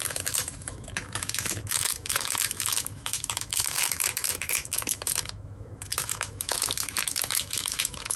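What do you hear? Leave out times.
Plastic and foil toy packaging crinkled and torn open by hand.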